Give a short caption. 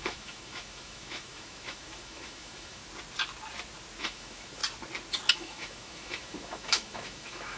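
A person chewing raw vegetables: faint, irregular crunches and wet mouth clicks, with a few sharper clicks scattered through.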